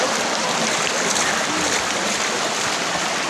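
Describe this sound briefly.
Steady rushing of running water, the flow of muddy water after a flash flood, holding an even level throughout.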